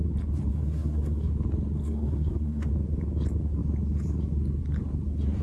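Domestic cat purring close up, a steady low rumble, with faint soft clicks scattered through it as one cat licks the other's head.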